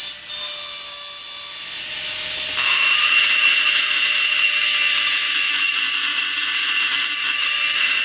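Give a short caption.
Rotary engraving handpiece running with a steady whine while its small ball burr grinds wet glass under a water drip.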